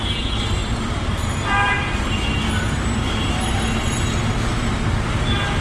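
Steady low rumble of road traffic, with a faint short pitched sound about one and a half seconds in.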